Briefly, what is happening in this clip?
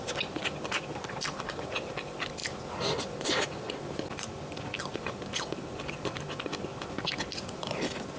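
Close-miked mouth sounds of eating soft cream sponge cake with a berry filling: irregular chewing with many small wet clicks and smacks.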